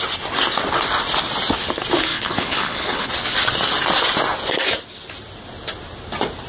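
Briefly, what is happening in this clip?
Bubble-wrap packaging being handled and crinkled by hand.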